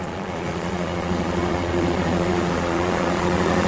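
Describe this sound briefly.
KAI passenger train coaches rolling past close by.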